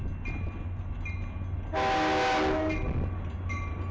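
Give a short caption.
Metra commuter train arriving, with its horn sounding five blasts.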